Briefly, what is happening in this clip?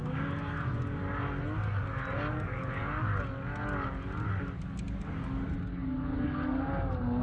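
Several 4x4 engines revving as SUVs drive close past on soft sand, their pitch rising and falling again and again.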